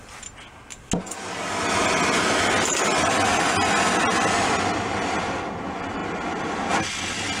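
A flint striker clicks, then an oxy-fuel gas torch lights with a sharp pop about a second in. It burns with a steady hissing rush of gas and flame that swells over the next second, eases slowly, and dies away near the end.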